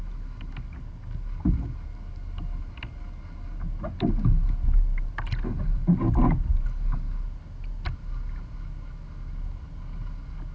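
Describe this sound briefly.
Small waves lapping and slapping against the hull of a plastic sit-on-top kayak over a steady low rumble.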